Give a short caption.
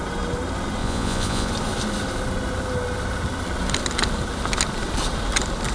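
Car running: a steady, loud low rumble with scattered sharp clicks and a faint wavering whine now and then.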